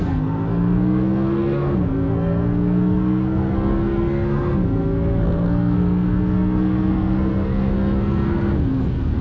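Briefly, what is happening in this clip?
Audi R8 Performance's V10 engine heard from inside the cabin under full-throttle launch-control acceleration.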